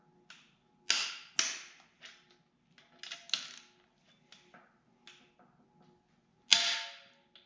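Sharp metallic clicks and clanks of a wrench working the head-stud nuts on a BMW M54 engine, a handful of separate strikes, each ringing briefly, the loudest about six and a half seconds in.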